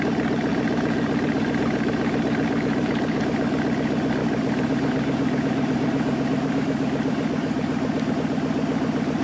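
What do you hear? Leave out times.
Cold start of a 2000 Chevy Silverado's 5.3-litre V8 with true dual exhaust, straight pipes and no mufflers.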